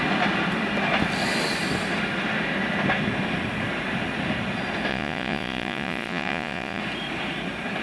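Passenger coaches of the diesel-hauled Humsafar Express running through a station at speed without stopping. The wheels clatter over the rail joints, with a brief high squeal about one and a half seconds in, and the noise slowly fades as the train draws away.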